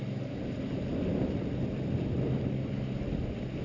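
Evinrude E-TEC 135 H.O. two-stroke outboard running steadily at speed, with the rush of the churning wake water.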